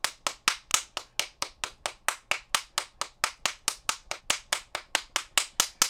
Sound effects > Human sounds and actions
FGHTImpt-Blue Snowball Microphone, CU Smacks, Rapid Nicholas Judy TDC
Blue-brand, foley, fight, smacks, rapid, Blue-Snowball